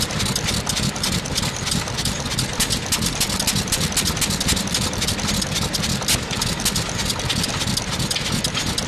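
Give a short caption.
Circa-1935 Nishifuji single-cylinder farm kerosene engine running, a fast, slightly uneven train of sharp exhaust beats over a low rumble. It is warming up after a cold start while its gasoline-and-kerosene fuel mixture is being adjusted.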